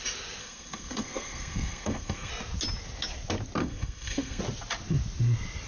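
Scattered sharp clicks and knocks of hands working plastic push clips and harness hardware into the plastic floor panels of a Polaris RZR XP 1000, over a low steady rumble.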